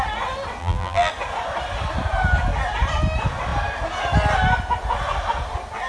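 A flock of domestic ducks calling, many short overlapping calls at once, with irregular low thumps underneath.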